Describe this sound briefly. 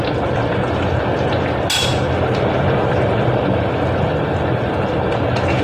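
Steady low kitchen rumble while food cooks in a pan on the stove.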